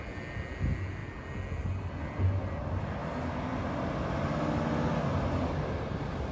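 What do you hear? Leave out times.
Volvo L150H wheel loader's six-cylinder diesel engine running as the machine moves.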